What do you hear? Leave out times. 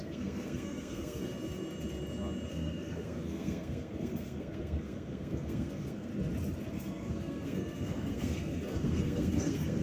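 BKM-60102 tram running along the track, heard from aboard.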